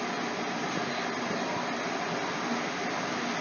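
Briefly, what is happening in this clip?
Steady hum of a standing ČD class 380 electric locomotive's cooling fans and auxiliary equipment running.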